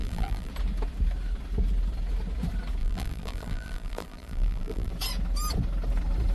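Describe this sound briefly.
Vehicle driving slowly over a rocky dirt road, heard from inside the cab.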